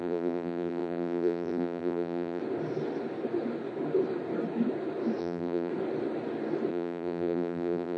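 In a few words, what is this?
breathing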